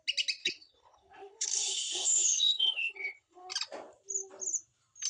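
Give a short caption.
Brown-chested jungle flycatcher calling: a string of short, sharp, high chirps and ticks at irregular spacing.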